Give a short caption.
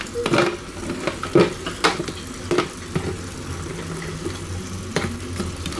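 Tap water running into a stainless steel sink holding live mud crabs, with frequent sharp clicks and scrapes of hard shell against the steel.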